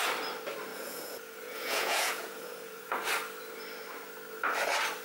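A plastic bench scraper cutting through soft dough ropes and meeting a wooden board: a handful of faint, short scrapes spaced a second or so apart.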